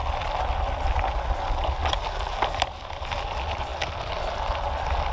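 Wind buffeting the microphone of a camera riding on a mountain bike, over the steady crunch of tyres rolling on a gravel path, with scattered sharp clicks and rattles.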